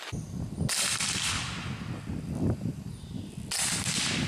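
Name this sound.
pistol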